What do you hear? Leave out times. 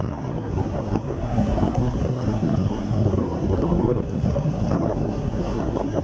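Wind buffeting the microphone of a moving motorcycle, with the steady drone of its engine underneath at an even speed.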